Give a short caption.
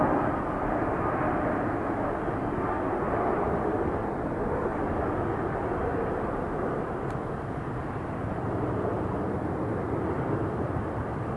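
Boeing 787-9 airliner's GEnx-1B jet engines at takeoff power during the takeoff roll, rotation and climb-out: a loud steady rumble with faint whining tones.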